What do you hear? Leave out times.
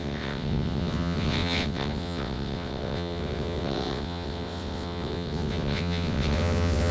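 Mini excavator's diesel engine running steadily, with scattered knocks and scrapes as its bucket works in clay soil and broken concrete.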